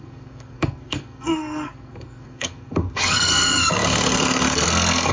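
Cordless drill driving a screw up through a wooden trim board: a short spin-up about a second in, then a longer run of about two seconds whose whine rises as the motor comes up to speed, stopping near the end. A few light taps come before.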